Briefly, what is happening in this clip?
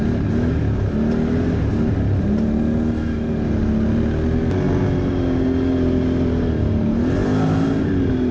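Can-Am Outlander XMR ATV's V-twin engine running under throttle on a rough dirt trail, its revs rising and dipping with the throttle.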